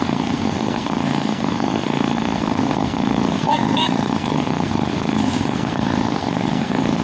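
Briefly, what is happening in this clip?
Kitten purring steadily in a fast, even rumble.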